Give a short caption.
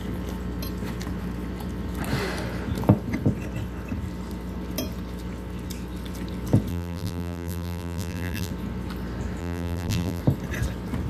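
Metal fork cutting pizza on a plate, with scattered clinks and scrapes of the fork against the plate over a steady low hum.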